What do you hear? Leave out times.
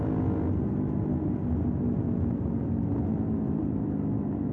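Keeway Cafe Racer 152's single-cylinder engine running through an Akrapovic full exhaust with dB killer, heard from the rider's seat while riding.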